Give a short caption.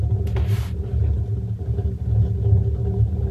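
Steady low rumble with a faint hum over it, and a few soft scrapes and taps as dough is folded and pinched by hand on a wooden board.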